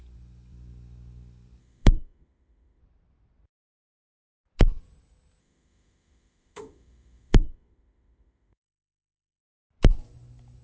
television tv on off CRT buzz close
recorded with Sony PCM-D50, Tascam DAP1 DAT with AT835 stereo mic, or Zoom H2